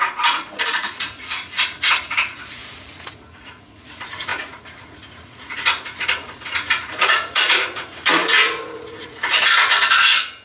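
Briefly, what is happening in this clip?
12 mm ratcheting wrench clicking in quick runs as it loosens a nut on the catalytic converter's exhaust flange.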